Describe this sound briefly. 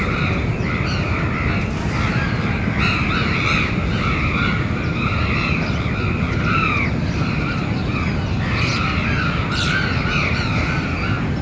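Many crows cawing, their calls overlapping with hardly a break, over a steady low city hum.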